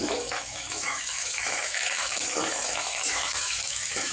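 Garlic, onion and green and dry chillies sizzling in hot oil in a metal kadhai, with a metal spatula scraping and stirring through them in short strokes.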